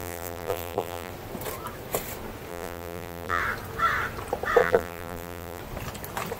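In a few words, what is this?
chicken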